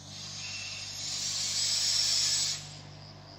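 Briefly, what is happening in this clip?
Crickets chirping in a steady fast pulse while a Minuetto regional railcar approaches, with a low steady hum underneath. Three loud bursts of hissing noise rise over it.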